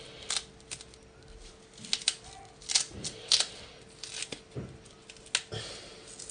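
Green plantain being peeled by hand: irregular short scrapes and snaps as the tough green skin is prised and torn away from the flesh.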